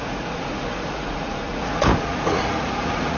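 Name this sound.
car door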